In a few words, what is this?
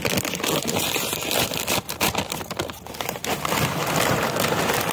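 chip bag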